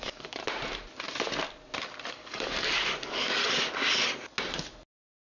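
Cardboard fried-chicken buckets being set down and stacked on a glass-topped table: several sharp knocks as they land, with rustling and scraping in between. The sound cuts off suddenly near the end.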